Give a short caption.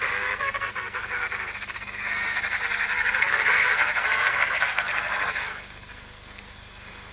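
Emperor penguins calling.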